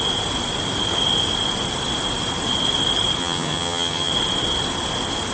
Soundscapes > Urban
July 27 2025 morning sounds of my garden recorded by Olympus WS852 stereo dictaphone.